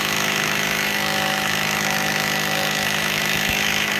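Cordless impact wrench running continuously on a lug nut, drawing a new wheel stud into a front wheel hub over stacked washers.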